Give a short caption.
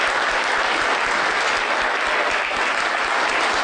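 An audience applauding, a steady round of clapping from a roomful of people.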